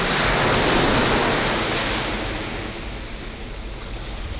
Liukuaicuo Harbor, Tamsui Dist. - At the beach
next to Small fishing port, Sound of the waves, At the beach
New Taipei City, Tamsui District, 16 April 2016